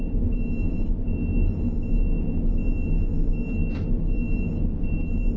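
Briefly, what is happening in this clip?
Grab crane's engine and machinery droning steadily, with a high warning beeper pulsing throughout while the crane slews its clamshell grab.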